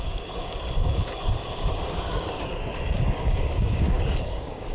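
Wind buffeting the microphone in irregular low gusts over a steady rushing noise.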